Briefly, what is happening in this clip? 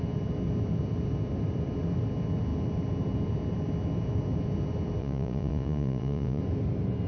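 Cabin noise of a twin-engine jet airliner climbing after takeoff.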